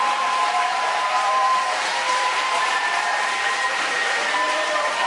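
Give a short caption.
Audience applauding in a reverberant recital hall, starting abruptly as the piano stops.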